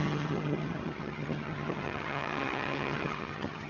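A motor vehicle passing on the street: a rushing noise with a low hum that is loudest at the start and fades away. A few light clicks of a metal spoon against the pan come through it.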